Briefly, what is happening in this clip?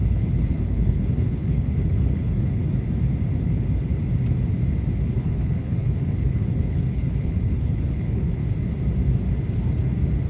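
Boeing 737-900 cabin noise on approach: a steady, loud low rumble of its CFM56 jet engines and the airflow over the fuselage, with a thin steady high tone running through it.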